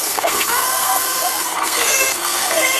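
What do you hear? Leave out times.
Electric drill spinning a buffing wheel against the metal bottom of a frying pan, polishing it with cut-polish compound. The motor's whine shifts and wavers in pitch as the wheel is pressed on and moved, over a steady hiss from the wheel on the metal.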